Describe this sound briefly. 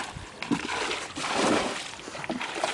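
Plastic bucket bailing a shallow muddy ditch.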